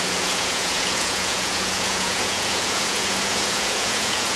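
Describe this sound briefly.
Steady rain falling and pattering on surfaces during a thunderstorm.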